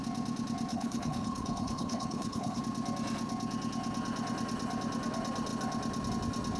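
A JR 105-series electric train standing still with an onboard machine, most likely its air compressor, chugging in a fast, even rhythm. A steady high tone and a beep repeating about twice a second run over it.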